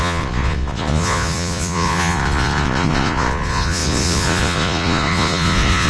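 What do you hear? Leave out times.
Fishing reel being cranked, its gears whirring steadily as a hooked mahi is reeled in on a tight line.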